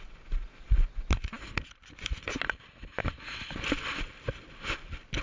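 Handling noise from a hand-held GoPro Hero 1 camera in an open skeleton housing as it is swung about: irregular sharp clicks and knocks with scraping rustles, and low thumps near the start.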